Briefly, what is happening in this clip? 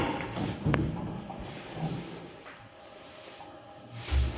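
A 1977 ZREMB passenger lift working: a string of mechanical clicks and clunks over a faint steady hum.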